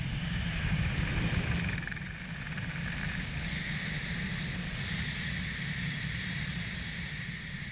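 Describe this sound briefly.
Steady wind rushing over a helmet-mounted camera's microphone during a parachute descent over the landing field.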